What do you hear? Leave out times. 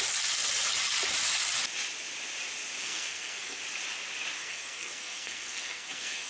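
Sliced onions sizzling in hot oil in a wide metal pan as they are tipped in and stirred with a wooden spatula.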